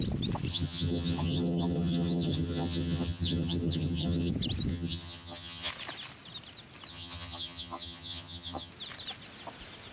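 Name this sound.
chicken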